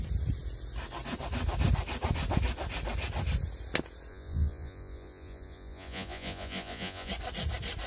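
Dry firewood branch being worked by hand in quick repeated rasping, scraping strokes of wood, with one sharp crack about three and a half seconds in.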